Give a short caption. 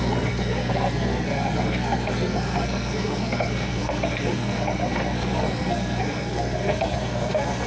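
Aquarium filter or pump running: water trickling and bubbling over a steady low hum.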